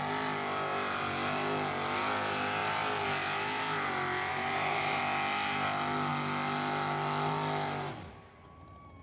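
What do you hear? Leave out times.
Mud-bogging truck engines run at high revs while the trucks churn through a mud pit, with the pitch wavering as the throttle works.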